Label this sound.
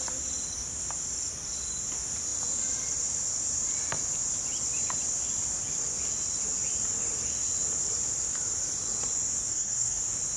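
insects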